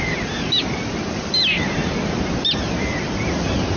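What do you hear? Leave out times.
Common terns calling: five short, sharp cries that slide downward, spaced irregularly, over a steady background rush.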